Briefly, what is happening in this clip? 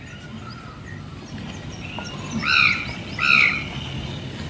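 A bird calling, with faint calls early on.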